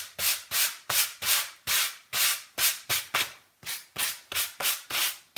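Hand sanding block rubbed back and forth over milk paint on old, rough-sawn wood, in even strokes about two a second with a short pause about halfway: distressing the painted surface.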